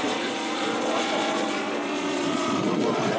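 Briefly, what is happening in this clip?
Radio-controlled P-51 Mustang model's OS 95 engine running in flight, its pitch bending up and down as the plane passes.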